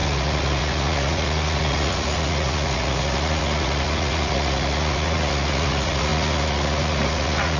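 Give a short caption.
Large band sawmill running with a steady low machine hum while its blade cuts a slab from a big log.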